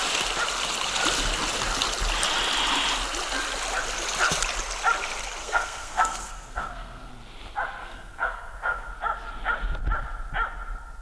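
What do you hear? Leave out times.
Footsteps splashing and sloshing through a shallow rocky stream, with irregular clicks and knocks of boots and gear, and rushing water.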